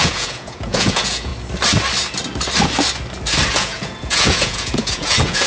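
A trampoline being jumped on: its mat and springs give a sharp bounce sound about once a second, in a steady rhythm.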